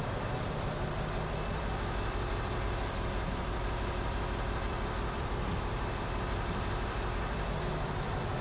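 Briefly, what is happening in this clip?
Ship's engine room with the auxiliary diesel generator sets running.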